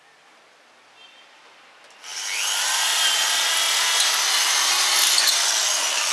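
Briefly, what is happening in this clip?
Electric drill boring into an aluminium window frame.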